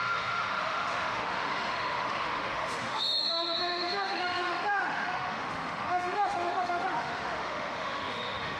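Indistinct shouting from coaches and spectators echoing around a wrestling hall, with a short high referee's whistle blast about three seconds in and a few dull thuds from the mat.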